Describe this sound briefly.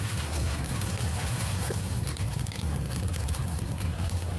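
Campfire crackling, scattered sharp pops over a steady low rumble.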